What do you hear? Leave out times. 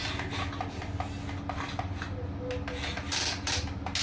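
Small electric gear motors of a radio-controlled excavator whirring as its arm and bucket work into sand.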